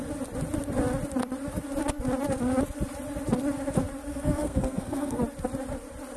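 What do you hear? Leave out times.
Honeybees buzzing in a steady, wavering hum around an opened hive, the massed flight of a defensive colony stirred up during inspection.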